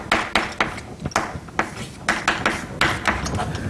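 Chalk writing on a blackboard: a quick string of sharp, uneven taps as the chalk strikes the board with each stroke, stopping shortly before the end.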